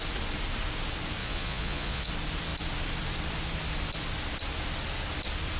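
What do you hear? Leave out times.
Computer mouse clicking: about a dozen faint, sharp clicks at irregular intervals, over a steady low hum.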